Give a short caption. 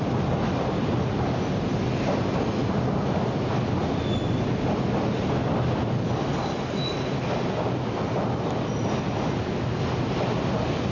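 24-series sleeper passenger coaches rolling along the rails into a station platform, a steady rumble of wheels on track.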